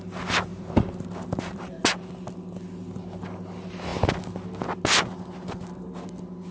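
Handling noise of a phone held close: a few scattered knocks and rubs of fingers on the device, over a steady low hum.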